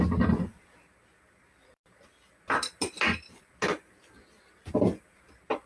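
Hockey stick knocking against a plastic-capped foam obstacle and a stickhandling ball on carpet: a short scuffle, then after a pause about six sharp clacks.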